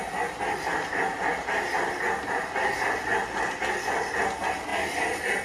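PIKO G-scale model train running along its track: a steady mechanical running sound whose loudness pulses several times a second.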